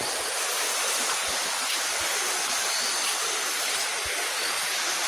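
Shallow river running steadily over stones, heard as an even rushing hiss, with a few soft thumps and light clicks from footsteps and the handheld phone.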